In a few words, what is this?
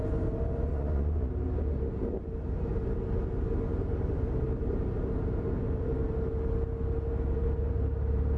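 bus engine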